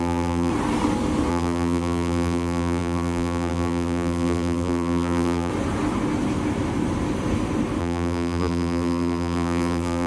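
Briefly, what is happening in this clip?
Paper-converting machinery running with a steady drone and a couple of constant hum tones.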